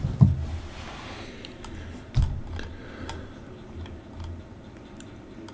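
Light clicks and taps of small hobby tools and plastic parts being handled on a hard workbench. There are two sharper clicks at the start and a dull knock about two seconds in, then faint scattered ticks.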